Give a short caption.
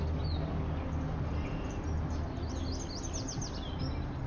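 Several small songbirds calling with short, high chirps, some notes falling in pitch.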